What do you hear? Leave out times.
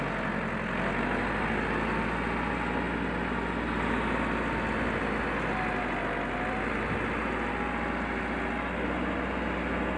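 Massey Ferguson 385 4x4 tractor's four-cylinder diesel engine running steadily under load while it drags a rear land-levelling blade through loose soil.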